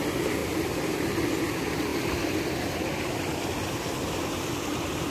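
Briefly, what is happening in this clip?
Small rocky waterfall and stream: a steady rush of water over boulders.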